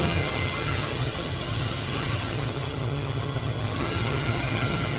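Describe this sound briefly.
Haas TL-25 CNC lathe running a program with no cutting: a steady electric motor hum with a low drone and a few steady higher tones, and several short rising and falling whines as the spindle changes speed.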